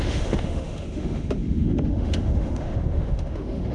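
Strong wind buffeting the kayak-mounted camera's microphone, a steady low rumble, with a few short sharp clicks.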